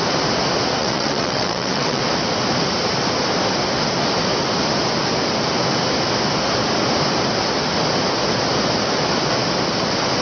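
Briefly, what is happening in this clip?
Fast-flowing stream water rushing in a steady, unbroken wash of noise.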